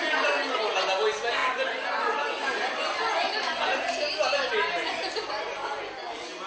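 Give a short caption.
Speech: several people talking over one another, a woman's voice among them.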